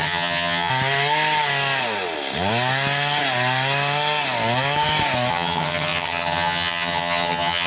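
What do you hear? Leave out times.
Stihl two-stroke chainsaw ripping a log lengthwise into boards, running loud under load.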